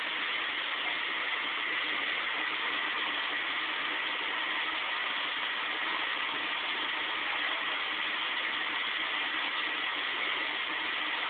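Steady low hiss of background noise with a faint constant hum and no distinct events, typical of a home camcorder's recording noise and room tone.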